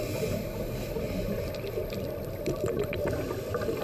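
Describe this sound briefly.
Underwater sound heard through a GoPro's waterproof housing: a muffled, steady rush of water with faint crackling clicks. Over it comes a scuba diver's regulator breathing.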